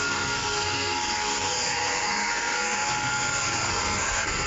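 Electric hair clippers with a plastic guard buzzing steadily as they are run up through short hair on the side of the head.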